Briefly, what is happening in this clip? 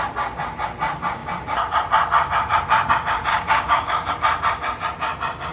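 Sound-equipped HO-scale model of Frisco steam locomotive #1630 running, its onboard speaker playing a steady rhythm of steam chuffs.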